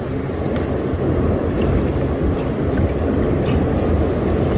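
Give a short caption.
Steady rush of wind on the microphone and choppy river water lapping close by, with a few faint clicks.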